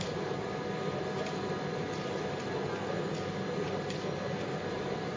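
Steady hum of a passenger train standing at a station platform, its ventilation and auxiliary machinery running, with a few faint, irregular high clicks.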